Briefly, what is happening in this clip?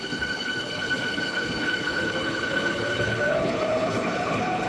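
Hankyu electric train pulling out, its traction motors whining and climbing steadily in pitch as it gathers speed, over wheel-on-rail noise.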